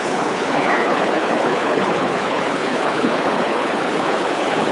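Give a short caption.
A flash-flooded river rushing past in a steady, unbroken roar of muddy water.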